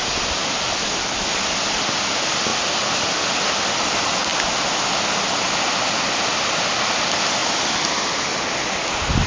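Small mountain waterfall and stream rushing over rocks: a steady hiss of falling water. A brief low rumble comes near the end.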